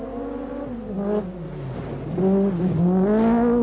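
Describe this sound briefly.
Peugeot 205 Turbo 16 rally car's turbocharged four-cylinder engine revving hard on a gravel stage.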